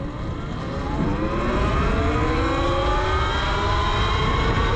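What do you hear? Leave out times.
Talaria Sting R electric dirt bike's motor and chain drive whining under full throttle.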